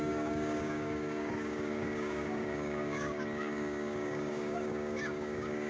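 Motorboat engine running steadily at an even pitch under way, with wind and water rushing past.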